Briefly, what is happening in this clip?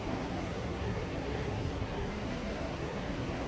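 Steady rushing of river water pouring over a low dam and churning below it, an even, unbroken roar.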